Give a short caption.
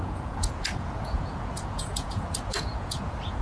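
Red squirrel gnawing and chewing food.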